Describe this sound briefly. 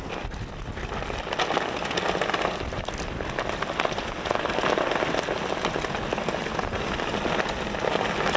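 Blizzard wind driving snow.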